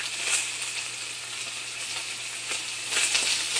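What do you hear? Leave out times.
Steady crackling, sizzling hiss, even in level and peppered with small crackles, over a faint low hum.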